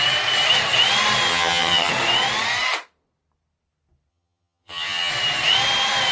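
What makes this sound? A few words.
drill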